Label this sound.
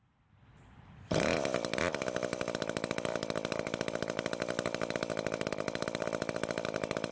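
edger engine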